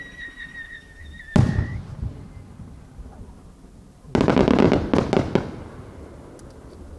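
Aerial fireworks shell: a whistle sliding slowly down in pitch is cut off by a single loud bang about a second in. A few seconds later comes a quick volley of about ten sharp cracks, as a cluster of small multicoloured bursts from a multi-break shell goes off.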